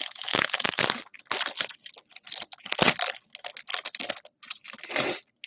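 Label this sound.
card pack wrapper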